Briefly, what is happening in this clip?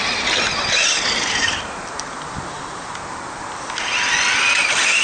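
Tamiya CC01 radio-controlled car's electric motor and gearbox whining, rising and falling in pitch as it speeds up and slows, with its front and rear differentials locked.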